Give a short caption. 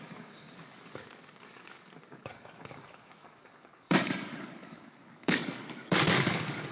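Aerial firework shells bursting.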